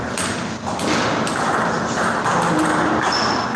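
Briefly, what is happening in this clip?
Table tennis ball clicking sharply off the rubber-faced bats and the tabletop as it is hit back and forth, with a murmur of voices in the hall behind.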